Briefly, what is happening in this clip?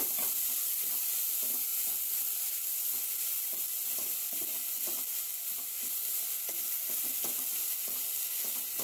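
Food frying in butter in a pan, sizzling steadily while a utensil stirs and scrapes it around, the butter hot enough to be browning.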